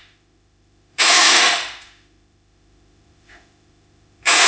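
Saker mini cordless chainsaw running free in short trigger bursts: its electric motor and chain whir up sharply about a second in and again near the end, and each burst winds down over about half a second.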